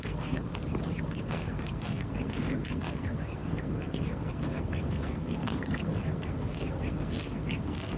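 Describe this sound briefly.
Domestic cat grooming, licking its paw and fur.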